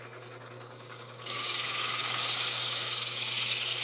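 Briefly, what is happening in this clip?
Drill press running with a hole saw.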